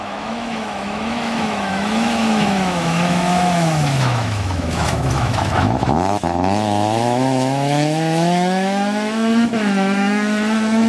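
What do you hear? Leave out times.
BMW 120d rally car's four-cylinder turbodiesel engine coming closer and getting louder, its revs rising and falling several times.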